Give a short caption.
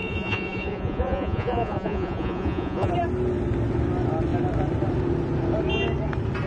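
Metal spatula clattering rapidly on a flat iron griddle as minced mutton and brain (keema guttala) is chopped and mixed.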